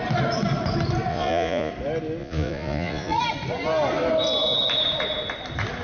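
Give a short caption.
Basketball bouncing on a hardwood gym floor, with short high squeaks of sneakers, under shouting and voices echoing in the gym.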